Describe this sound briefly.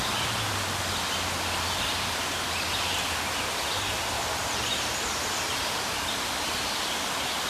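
Outdoor ambience: a steady hiss of background noise with faint, scattered high bird chirps.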